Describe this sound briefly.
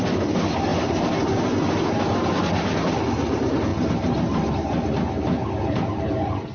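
Live rock band playing loud: electric guitars and a drum kit with cymbals in a dense, noisy wall of sound.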